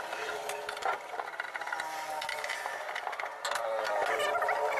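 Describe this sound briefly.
Handling noises from the case of a hot-air SMD rework station as it is moved and turned over to be opened: scattered clicks, knocks and rattles.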